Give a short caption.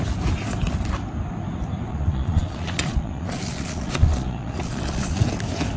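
Handling noise from unpacking a hair clipper kit: a fabric pouch, a plastic bag and a pair of scissors being picked up and set down, with rustling and scattered light knocks and clicks.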